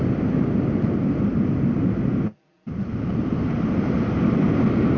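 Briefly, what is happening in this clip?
Steady rushing noise with no tones in it, growing slowly louder.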